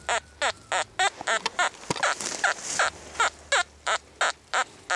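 Metal detector giving a rapid series of short, pitch-gliding beeps, about three a second, as its search coil is swept over a buried metal target. The detectorist suspects the target is an arrowhead.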